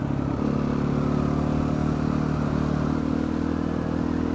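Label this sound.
motorcycle engine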